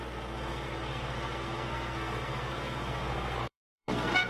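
LS XR4040 compact tractor's diesel engine running steadily while it works a plowed field. Near the end the sound cuts out for a moment, then resumes with a couple of sharp clicks.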